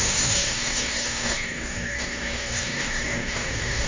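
Thin clear plastic bag rustling and crinkling as it is handled, loudest in the first second and lighter after.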